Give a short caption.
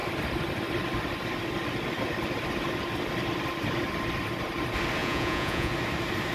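Steady hum of workshop machinery running, with a faint steady whine above it.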